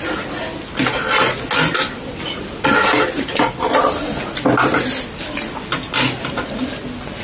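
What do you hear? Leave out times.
Scattered light clinks of spoons and forks against bowls, with soft eating noises, as noodle soup is eaten.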